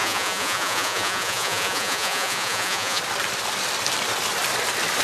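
Water pouring from a pipe into a concrete fish tank, a steady splashing rush. The inflow keeps the water moving to aerate the tank.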